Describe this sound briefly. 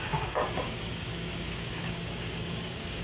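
Tomato sauce sizzling in a nonstick pan on the stove while a spatula stirs it, with light scrapes and taps of the utensil against the pan.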